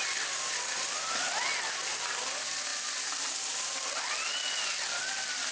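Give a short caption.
Bosch Series 2 bagged vacuum cleaner running at maximum power with its turbo-brush nozzle on thick shag carpet.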